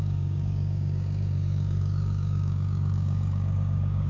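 Turbocharged, heavily modified Toyota Supra's engine running at low speed as the car rolls up close: a steady, low drone.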